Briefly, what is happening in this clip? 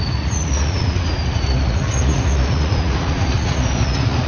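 Steady low rumble of the store's room tone as the phone is carried through the aisles.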